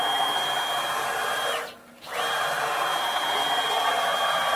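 Stepper motors of a 6040 CNC router's X axis driving the table in a rapid traverse at a newly raised top speed: a steady high-pitched whine. It ramps down and stops about two seconds in, then after a brief pause ramps up and runs again for another fast move.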